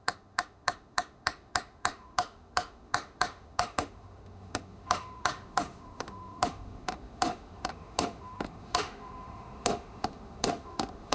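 Claw hammer tapping a metal standoff into a 3D-printed drone prop guard held on a wooden board: quick, light taps, about four a second, slowing and growing uneven in the second half. A faint steady ring comes in about halfway.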